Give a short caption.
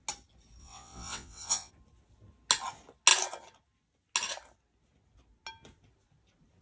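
Cutlery clinking and scraping against a plate during a meal: about seven separate sharp clinks.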